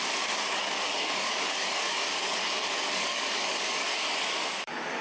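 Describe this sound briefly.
Jet airliner engines running steadily, heard across an airport.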